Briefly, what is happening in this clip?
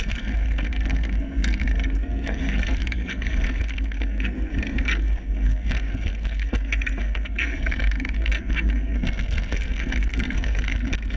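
Mountain bike riding fast down a dirt singletrack: heavy wind rumble on the point-of-view camera's microphone, with tyre noise on the dirt and frequent clicks and knocks as the bike rattles over bumps.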